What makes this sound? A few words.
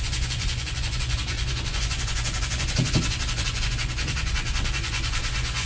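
scrubbing brush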